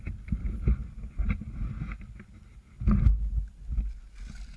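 Branches and undergrowth rustling and scraping as a person crawls through brush, with irregular low thumps of movement and rubbing close to the microphone. A heavier thump comes about three seconds in.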